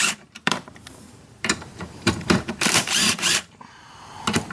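A DeWalt cordless driver running in several short bursts, the longest about a second and a half, as it spins 14 mm nuts off the wiper arms.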